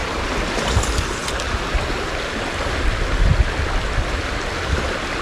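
Water of a small trout stream running, a steady rush.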